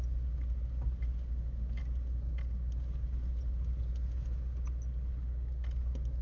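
Steady low rumble of a car driving slowly down an unpaved dirt road, heard from inside, with scattered light clicks and rattles.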